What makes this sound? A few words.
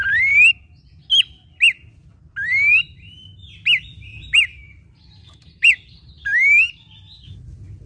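babbler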